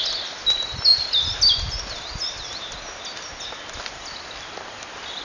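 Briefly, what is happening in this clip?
Several small birds singing, with quick high chirps and trills throughout.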